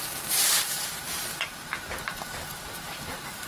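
Water in a steel pan boiling on a gas stove, with scattered sharp pops, as flour is tipped into it from a bowl. A brief, louder rushing hiss comes about half a second in as the flour heap slides in.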